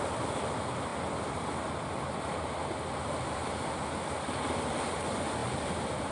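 Steady rushing noise of sea surf washing onto the beach.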